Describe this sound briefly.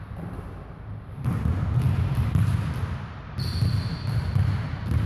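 Basketballs bouncing on a hardwood gym floor as several players dribble and shoot: repeated, irregularly spaced thuds that echo in the large gymnasium.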